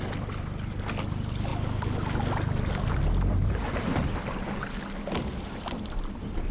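Wind buffeting the camera microphone as a kayak is paddled, with small waves lapping and splashing against its hull in short irregular slaps. A heavier gust or splash comes about three seconds in, and the rumble eases over the last couple of seconds.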